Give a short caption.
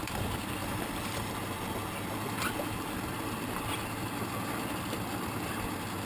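Boat outboard motor idling steadily, a constant low hum.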